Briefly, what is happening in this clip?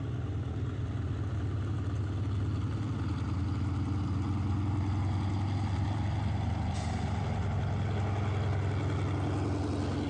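Diesel-electric locomotive No. 4545 running with a steady low engine drone.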